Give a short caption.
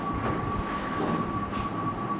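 A steady mechanical drone with a constant high whine and a low hum underneath, unchanging throughout.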